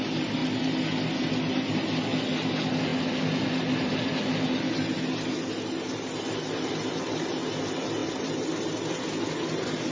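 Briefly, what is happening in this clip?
Steady drone of a running semi-automatic maxi-roll slitting and rewinding machine in a tissue-paper factory: a continuous motor hum with several steady low tones and no sharp knocks.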